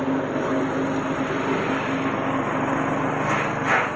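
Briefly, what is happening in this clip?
Small petrol engine running steadily, driving a belt-driven chaff cutter whose blades chop leafy green forage.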